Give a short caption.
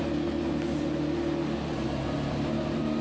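Porsche Carrera GT's 5.7-litre V10 idling steadily, with an even pitch and no revving, as the car creeps along at walking pace.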